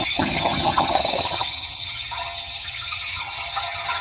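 Water from a garden hose being forced through a small funnel into an old propane tank's open valve, running steadily, filling the tank to push out leftover propane. A little under two seconds in, the sound thins and turns hissier.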